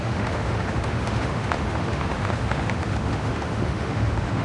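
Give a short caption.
Steady rain falling: an even hiss dotted with many scattered sharp drop ticks, over a low steady hum.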